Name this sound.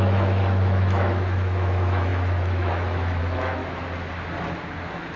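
jet aircraft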